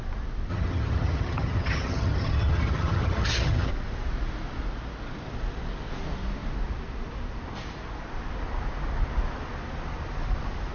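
Wind buffeting the microphone in gusts, heavier in the first half, over street traffic. A brief sharp hiss about three seconds in, and a fainter one later.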